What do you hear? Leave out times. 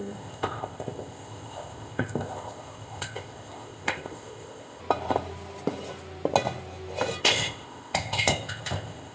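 Wooden spoon stirring mutton and fried bitter gourd in an aluminium pot, scraping and knocking irregularly against the pot, with a light sizzle from the hot ghee.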